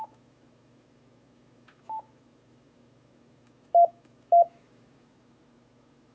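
Yaesu FTM-150RASP mobile transceiver's key beeps as its front-panel buttons are pressed to change the display colour: four short beeps, two faint higher ones about two seconds apart, then two louder, slightly lower ones half a second apart.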